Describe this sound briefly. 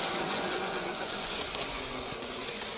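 Electric motor and gear drivetrain of a 1/10-scale RC crawler truck, a steady whir with a faint hum, slowly fading away.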